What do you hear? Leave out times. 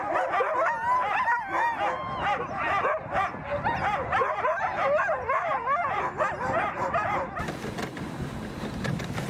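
A team of harnessed sled dogs howling and yipping together, many wavering cries overlapping.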